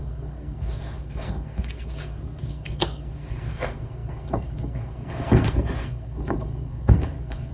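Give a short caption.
Irregular sharp knocks and taps of card-making tools and supplies being handled and set down on a work table, about ten in all, with faint rustling between.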